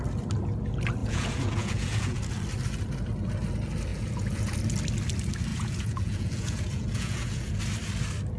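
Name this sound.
water splashing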